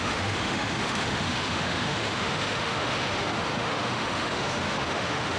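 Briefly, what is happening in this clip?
Steady outdoor street noise, a continuous hiss with a car driving past on the wet road.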